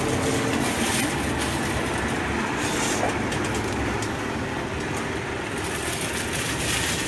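Steady street and shop ambience with a low rumble of traffic, with no distinct sound standing out.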